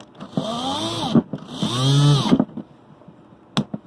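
Makita 6093D cordless drill's small DC motor, run off its battery on the bench, spinning up and winding down twice in a row with a rising then falling whine, followed by a couple of sharp clicks. It is a run test after cleaning the corroded battery terminals, and the motor runs.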